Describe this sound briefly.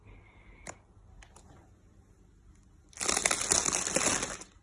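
Crinkly nylon cat play tunnel rustling as a cat moves about inside it.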